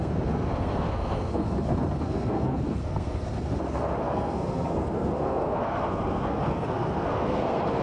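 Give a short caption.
Steady wind rumble buffeting the microphone over the running and road noise of a vehicle driving uphill along a winding road.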